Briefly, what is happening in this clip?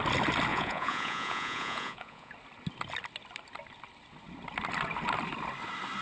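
Scuba diver breathing through a regulator underwater.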